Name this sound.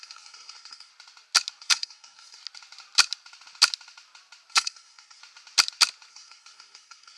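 paintball marker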